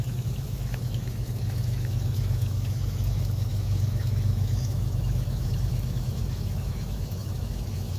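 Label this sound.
water feature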